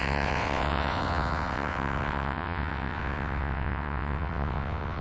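Road traffic noise: a rushing sound from a passing vehicle that slowly fades, over a steady low rumble.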